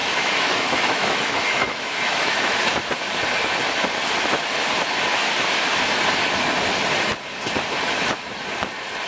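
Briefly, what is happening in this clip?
Shatabdi Express LHB coaches running at speed: a steady rumble and rush of wheels on rail, broken by a few sharp clicks at irregular moments.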